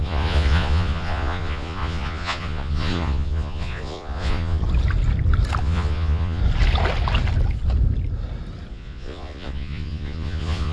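Wind buffeting the microphone in a steady low rumble, over water splashing and sloshing as a crab pot is hauled up out of shallow water on its rope.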